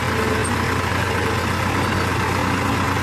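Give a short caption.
Farm tractor's diesel engine running steadily as the tractor drives along a dirt track, heard close from the driver's seat beside the exhaust stack.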